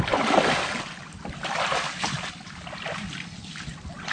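Water sloshing and splashing as someone wades through shallow water, in uneven surges that are loudest near the start and again about two seconds in.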